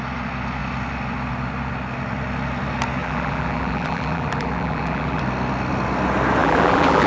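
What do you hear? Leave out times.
New Holland T6070 tractor's six-cylinder diesel running steadily while pulling a grass harrow.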